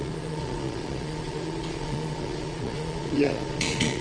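A spoon working a dry flour mix in a plastic bowl over a steady background hum, then two sharp knocks about half a second apart near the end, as the spoon taps against the bowl.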